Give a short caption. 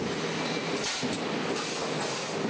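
Industrial plastics-processing machinery running steadily.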